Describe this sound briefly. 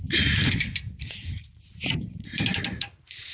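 Ratchet chain binder being cranked hard in repeated strokes.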